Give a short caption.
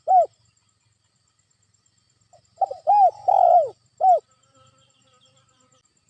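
Spotted dove cooing.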